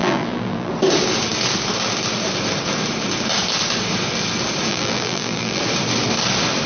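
MIG welding arc on steel rod: a brief spurt of crackling right at the start, then, about a second in, a steady crackling sizzle as a weld is run.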